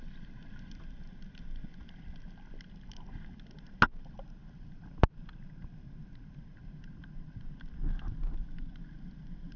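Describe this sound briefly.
Muffled underwater sound through an action camera's waterproof housing: a steady low rumble of water moving past the camera.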